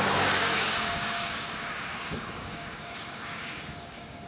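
A road vehicle passing close by: a loud rush of tyre and air noise with a low engine hum, peaking just after the start and fading away over about two seconds.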